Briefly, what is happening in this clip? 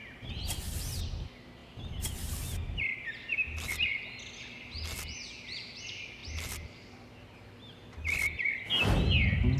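Birds chirping.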